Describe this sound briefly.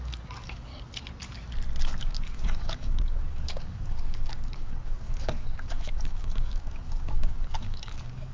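A dog eating raw ground beef, liver and chicken drumsticks from a stainless steel bowl: wet chewing with sharp crunches.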